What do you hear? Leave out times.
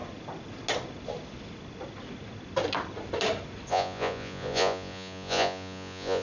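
Irregular sharp clicks and knocks of wooden chess pieces being set down and chess clock buttons being pressed around a busy tournament hall, a dozen or so taps scattered through.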